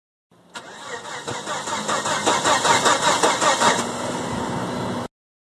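A turbocharged car's starter clicks in and cranks the engine with a fast, even rhythm, showing a cranking condition rather than a no-crank. About three and a half seconds in, the engine catches and runs steadily.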